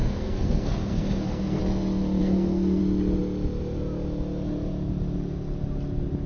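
Boat engine running steadily, with wind and water noise over it.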